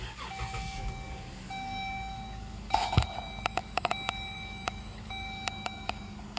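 2011 Dodge Journey's instrument-cluster warning chime: a steady tone sounding in stretches of one to two seconds with short breaks, over the engine starting and idling. A run of sharp clicks comes about two and a half to three and a half seconds in, with a few more near the end.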